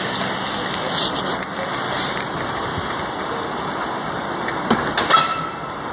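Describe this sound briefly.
Rapid clicks and knocks of a door lock being worked and a PVC door opening.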